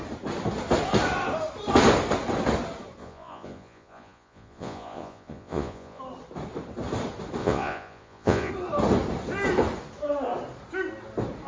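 Bodies hitting a wrestling ring's mat: a heavy slam about one and a half seconds in and another about eight seconds in, with voices and shouting between them.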